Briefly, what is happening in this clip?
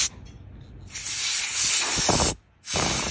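Butane gas hissing out of a torch's small brass refill valve as a refill canister's nozzle is pushed onto it and the valve opens.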